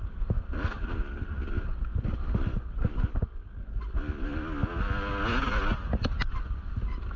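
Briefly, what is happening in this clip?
Yamaha two-stroke dirt bike engine under race riding, its revs rising and falling over and over as the throttle is worked, with a couple of brief drops in level where the throttle closes. A heavy low rumble runs underneath.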